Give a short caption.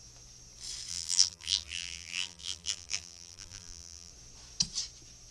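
Tarot cards being handled.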